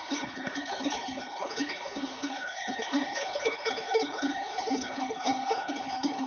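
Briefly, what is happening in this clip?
Many goat bells worn by a grazing herd, clanking and ringing together without pause as the animals move, with goat kids bleating among them.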